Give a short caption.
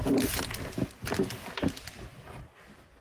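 Indistinct voices talking and shouting away from the microphone, heard through a live stream's phone audio.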